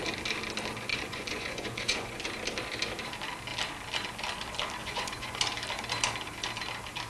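A lathe's cross-slide handwheel being cranked by hand as the cross slide travels to its front position. The feed screw and slide give a faint, uneven run of small mechanical clicks and ticks.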